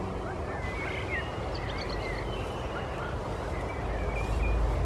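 Small birds chirping in short, quick phrases in the background, over a low rumble of wind on the microphone that grows stronger about four seconds in.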